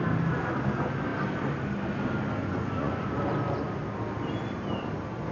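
A motor's drone with its pitch slowly falling, over a steady noisy background.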